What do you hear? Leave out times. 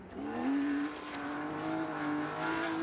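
Rally car engine (BMW E30) at high revs on a gravel stage.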